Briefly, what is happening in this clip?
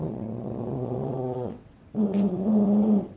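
Manchester terrier puppy growling in long, drawn-out growls, one after another with short pauses, about four in all.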